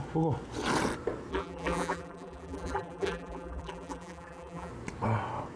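A person slurping ramen noodles off chopsticks: about four short, noisy slurps spread over several seconds, with faint ticks between them.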